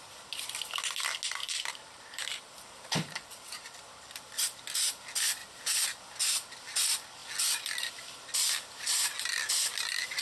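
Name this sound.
spray paint can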